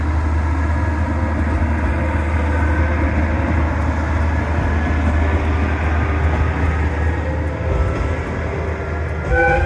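Sanriku Railway diesel railcar running with a steady low rumble, and a short, loud tone near the end.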